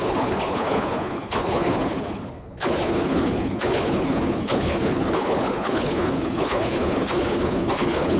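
Gunshots from a semi-automatic pistol and an AR-15-style rifle in an indoor shooting range. There are three single shots spaced over a second apart at first, then a faster string of about two shots a second from about three and a half seconds in. Each shot rings in the enclosed range.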